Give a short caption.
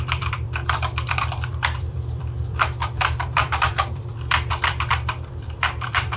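Fast continuous typing on a custom mechanical keyboard with stock Konpeitou switches, an FR4 plate and PBT keycaps: a dense stream of keystroke clacks with a few short pauses. A steady low hum runs underneath.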